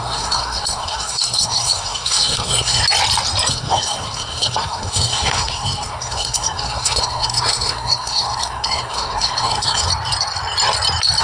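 Dog collars and tags jingling and clinking as the dogs run and play, in irregular light metallic rattles with a few sharper clicks scattered through.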